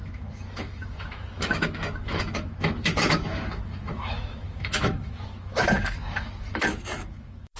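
Irregular metallic clicks, knocks and scrapes of a solar panel's aluminium frame being handled and fitted against its mounting rail and clamps, with a few louder knocks about five and a half and six and a half seconds in.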